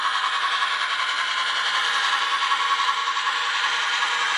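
MTH model of a C&O H-8 2-6-6-6 steam locomotive running with a string of freight cars: a steady, even running noise with no pauses.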